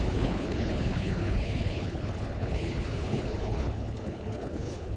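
Motor vehicle traffic passing on a city street, a steady rushing of engine and tyres that eases off near the end.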